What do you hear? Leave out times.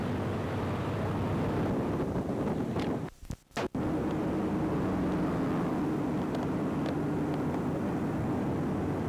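Loud, steady rumbling outdoor noise on a camcorder's microphone.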